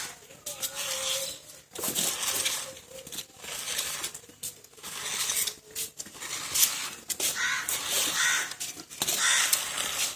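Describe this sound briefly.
Milk squirting from a goat's teat into a plastic bowl already holding milk during hand-milking.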